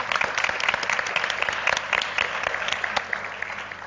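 Audience applause, many hands clapping at once, thinning out and fading near the end.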